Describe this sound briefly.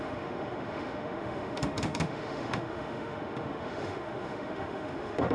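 Scattered clicks and taps of a spatula and the metal hopper on a stainless-steel spätzle maker.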